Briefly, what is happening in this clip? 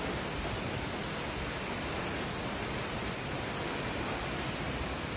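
Tall twin waterfall roaring: a steady, heavy rush of falling water.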